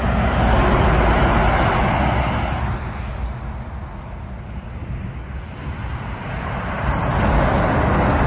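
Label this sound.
truck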